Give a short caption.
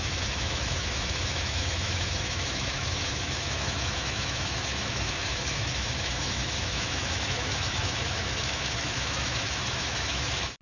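Shrimp sizzling in hot butter and oyster sauce in a pan: a steady crackling hiss over a low hum.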